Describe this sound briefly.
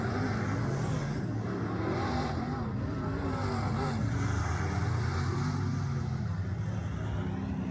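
Dirt-track race car engine running hard at speed, its pitch rising and falling with the throttle.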